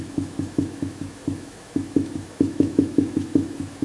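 Dry-erase marker tapping quick short strokes onto a whiteboard while drawing blades of grass, about five or six taps a second with a brief pause near the middle.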